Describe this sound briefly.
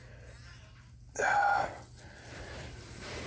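A hooked carp splashing and swirling at the surface close to the bank while the angler breathes hard.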